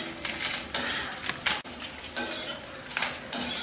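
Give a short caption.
Metal spoon scraping and stirring dry red chillies in a stainless steel kadai while they roast.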